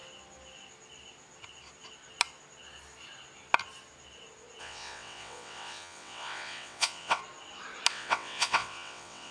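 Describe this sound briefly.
A cricket chirping steadily, an evenly pulsing high note.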